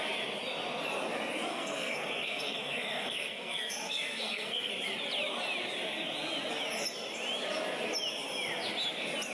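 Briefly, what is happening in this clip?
Several caged green-winged saltators (trinca-ferro) singing at once, their quick whistled phrases overlapping continuously, over a steady murmur of crowd voices.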